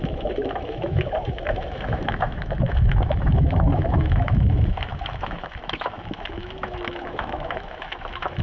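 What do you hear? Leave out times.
Muffled underwater sound through a diving camera: low water rumble.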